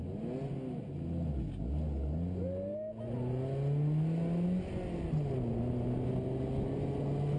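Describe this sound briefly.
BMW E36 318i four-cylinder engine heard from inside the cabin, accelerating hard from a standing start and revving up.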